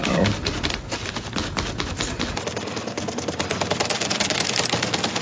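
A sponge dabbing paint onto a canvas in quick repeated taps, several a second, growing busier towards the end.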